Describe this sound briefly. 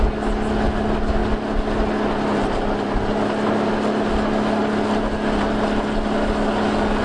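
Heavy diesel engine of earthmoving machinery running steadily, with a constant low hum and no clear revving.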